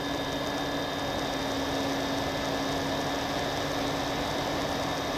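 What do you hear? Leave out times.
Twin-engine radio-controlled plane's motors and propellers running steadily in flight, heard from the onboard camera as a constant drone with a rush of air noise.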